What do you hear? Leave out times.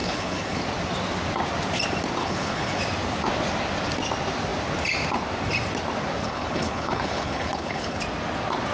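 Tennis balls struck by racquets and bouncing on a hard court in a baseline rally.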